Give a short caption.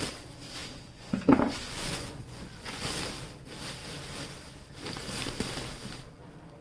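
Thin plastic bags crinkling and rustling in irregular bursts as hands rummage through them in a cardboard box.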